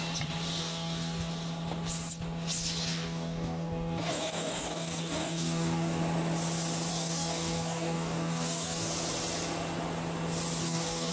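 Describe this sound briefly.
Automatic facial-tissue multipack bagging machine running.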